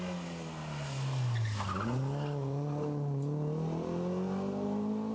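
A BMW rally car's engine coming closer at speed. Its note dips twice, then climbs steadily as it accelerates, growing louder.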